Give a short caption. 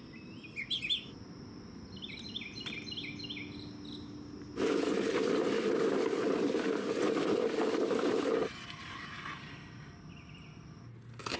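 Small birds chirping and calling in short phrases over a steady thin high whine.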